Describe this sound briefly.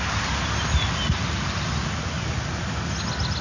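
Outdoor ambience with scattered bird chirps.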